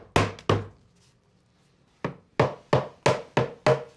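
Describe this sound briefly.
Mallet tapping the corners of a glued plywood box.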